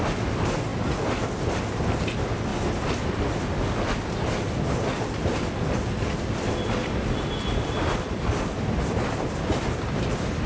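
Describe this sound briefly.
Budd R32 subway train running past along the platform: a steady rumble with many quick clicks of wheels over rail joints.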